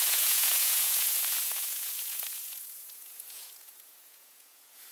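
Snow pouring off laden conifer branches onto a person: a soft, hissing patter of falling snow that fades away over about five seconds, with a few light ticks.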